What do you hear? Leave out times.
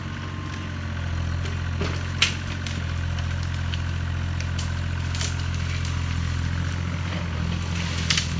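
Yanmar ViO35 mini excavator's diesel engine running steadily as it tears out brush, with scattered sharp cracks and snaps of breaking branches.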